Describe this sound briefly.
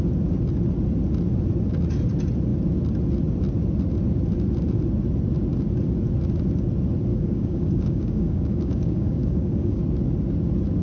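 Cabin noise inside a Boeing 737-800 rolling along the ground: a loud, steady, low rumble from its CFM56 engines and wheels, which rises sharply just as it begins.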